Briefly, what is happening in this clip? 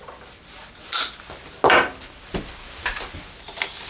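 Irregular sharp clicks and clinks from objects being handled on a work surface. Among them are two groups of three quick strokes and a few single loud knocks.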